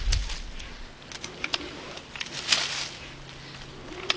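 Climbing rope being hand-pulled through an ISC D4 auto-locking belay device to take up slack: scattered small clicks from the device and short rustles of rope, with a low thump near the start.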